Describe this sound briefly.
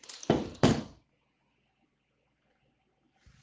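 Small handling sounds of thin copper wire being bent into shape by hand: scattered light clicks and rustles.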